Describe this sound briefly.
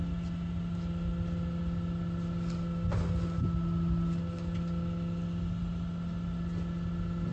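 Rear-loading garbage truck idling with a steady low hum, broken by a few sharp knocks and thuds as cardboard boxes and furniture are handled and dropped into a cart.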